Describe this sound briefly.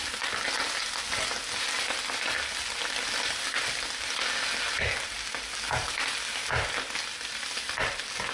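Rice frying in browned butter in an electric wok, with a steady sizzle and frequent crackling spatter. A wooden spoon stirs and taps the clumped rice apart, giving a few sharper knocks against the wok.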